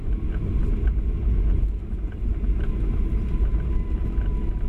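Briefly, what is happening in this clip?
Cabin noise of a Boeing 737-800 rolling along the runway after landing: a loud, steady low rumble of the wheels and airframe, with the whine of its CFM56 engines slowly falling in pitch as they spool down.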